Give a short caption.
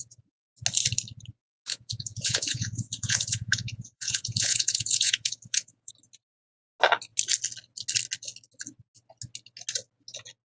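Small plastic bead bags crinkling and rustling as they are handled, in irregular bursts with short pauses, mixed with light clicks of beads being picked up and set down on the bead board.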